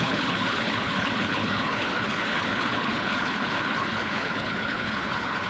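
Model freight train rolling past on layout track: a steady running noise from the wagons' wheels on the rails, easing off slightly toward the end as the tail of the train goes by.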